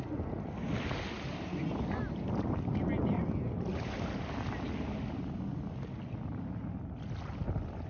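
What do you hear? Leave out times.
Wind buffeting the microphone over lapping surf at the water's edge.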